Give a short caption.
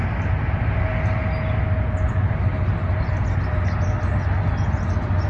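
Outdoor rural morning ambience: a steady low rumble under faint, scattered short high chirps.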